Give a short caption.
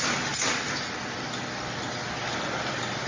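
Automatic sachet cartoning machine running steadily, a continuous mechanical noise with a faint low hum.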